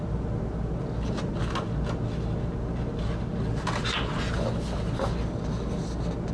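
Pages of a large paper booklet being turned and handled: a few short paper rustles, the loudest a little over halfway through.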